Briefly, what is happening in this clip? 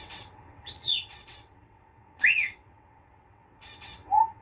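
Caged parrots calling.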